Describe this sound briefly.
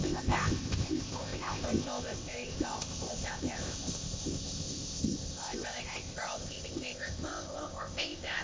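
Hoofbeats of a horse moving over sand arena footing: a continual run of soft, quick thuds.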